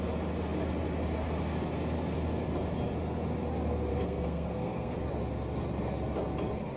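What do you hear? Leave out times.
Jōsō Line diesel railcar running, heard from inside the carriage.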